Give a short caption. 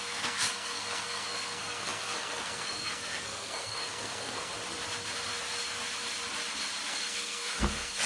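High-velocity dog grooming dryer (a 'blaster') blowing air through its hose and nozzle: a steady rushing hiss with a thin high whine.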